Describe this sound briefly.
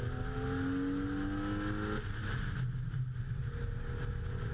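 Car engine under hard acceleration on a track lap. Its pitch climbs through each gear and drops at each upshift.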